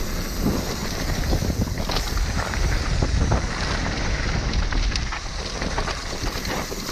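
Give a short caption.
Wind rushing over the microphone as an enduro mountain bike descends a dry dirt trail at speed, with tyres rolling on dirt and the bike rattling and knocking irregularly over bumps.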